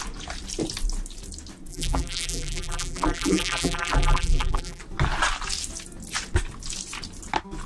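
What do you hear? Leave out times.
Chopsticks mixing noodles into thick jajangmyeon black bean sauce, making irregular wet, sticky squelches and small clicks.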